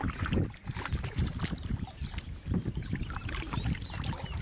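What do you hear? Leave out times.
Double-bladed kayak paddle strokes dipping and splashing in calm river water, with wind buffeting the microphone in a constant low rumble.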